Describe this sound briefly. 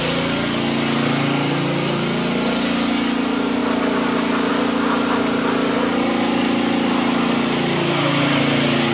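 Small gasoline engine of a pressure washer running steadily, its pitch drifting up and down now and then.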